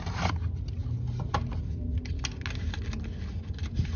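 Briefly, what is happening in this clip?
A cardboard toy box and its clear plastic tray being opened and handled.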